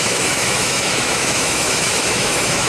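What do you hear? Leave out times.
AgustaWestland AW139 medevac helicopter sitting on the ground with its twin turboshaft engines running and rotors turning: a steady turbine whine and rotor noise that holds level throughout. The engines are kept running during a hot load.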